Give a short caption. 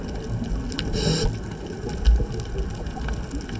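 A scuba diver breathing through a regulator underwater.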